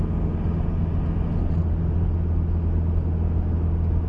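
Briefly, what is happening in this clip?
Steady engine drone and road noise heard inside the cab of a converted-bus camper cruising at an even speed.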